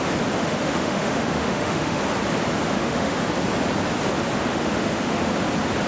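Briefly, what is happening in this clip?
Floodwater pouring through a small dam's spillway openings and churning below as fast whitewater: a steady, loud rush.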